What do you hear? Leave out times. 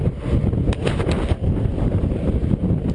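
A helicopter hovering low overhead, its rotor downwash blasting wind across the microphone in a heavy, buffeting rush over a low engine rumble, with scattered sharp crackles.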